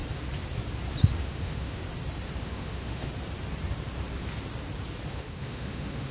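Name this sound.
insects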